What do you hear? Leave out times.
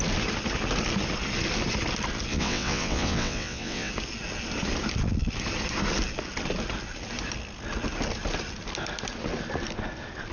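Mountain bike riding fast down a dirt trail, with wind rushing on the microphone, tyres rolling over rough ground, and the bike rattling and knocking over bumps.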